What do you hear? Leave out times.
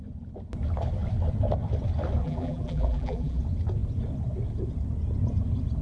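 Steady low rumble of wind and lapping water around a small fishing boat, without any clear engine tone.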